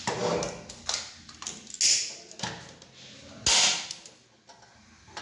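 A single-burner gas stove being lit on biogas: two sharp clicks or pops about a second and a half apart, the second the louder, as the burner ignites. Fainter handling knocks come before them.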